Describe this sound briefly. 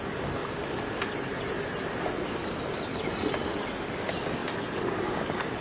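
Steady high-pitched insect chorus, one unbroken drone, with a few faint clicks here and there.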